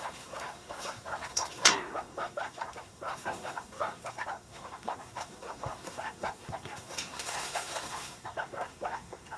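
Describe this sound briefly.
Chukar partridge and its chicks scratching and dust-bathing in loose dirt: a quiet, steady patter of small scratches.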